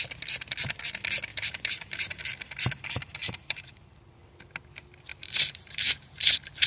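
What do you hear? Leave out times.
Screws being driven by hand into a car seatbelt retractor housing with a Torx T15 screwdriver.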